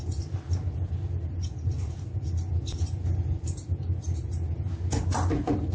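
Straight grooming shears snipping a Pomeranian puppy's coat in short, irregular snips, with a few louder clicks about four and a half seconds in, over a steady low hum.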